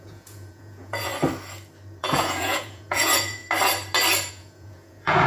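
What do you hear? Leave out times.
A knife scraping chopped tomatoes off a wooden cutting board into a glass salad bowl, in five short scrapes. A single sharp knock.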